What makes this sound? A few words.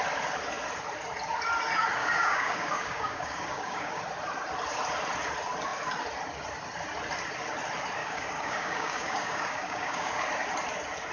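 rain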